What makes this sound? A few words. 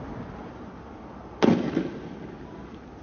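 riot-control round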